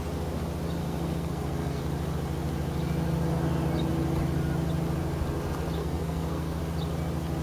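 Steady low mechanical hum, with faint short high chirps now and then.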